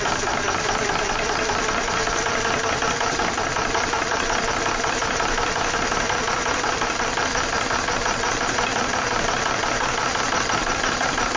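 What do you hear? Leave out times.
Circa-1909 Bing live-steam boiler and small horizontal steam engine.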